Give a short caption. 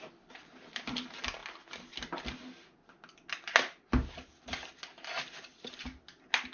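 Cardboard boxes and packing wrap being handled and pulled apart: irregular rustling, crinkling and tearing, broken by a few sharp knocks as boxes and parts are set down on the table.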